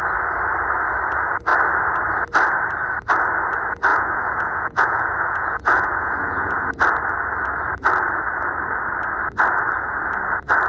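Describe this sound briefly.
Sihuadon D-808 shortwave receiver in upper-sideband mode giving out a steady band hiss through its speaker, muffled by its narrow voice filter, with no station heard.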